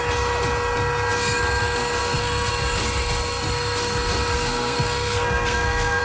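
Band saw running and cutting a block of wood: a steady motor whine over a low rumble, with higher tones from about one and a half seconds in that stop a little before the end.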